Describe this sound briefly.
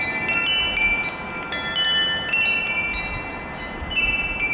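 Tubular wind chimes ringing in a gusty wind.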